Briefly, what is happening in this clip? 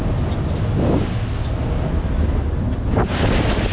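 Strong wind buffeting the microphone on an open ferry deck, over the wash of choppy lake waves against the hull.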